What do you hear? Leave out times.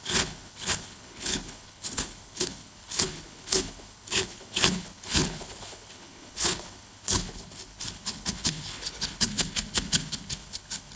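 A felting needle stabbing wool into a foam felting mat, over and over.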